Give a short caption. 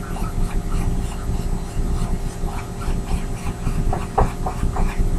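Heat gun running steadily with a constant motor-and-fan hum.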